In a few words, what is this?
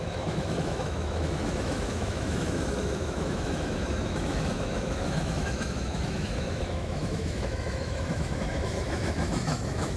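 freight train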